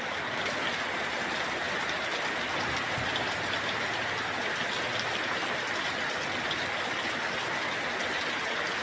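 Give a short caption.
Heavy tropical rain pouring steadily, a dense even hiss that does not let up.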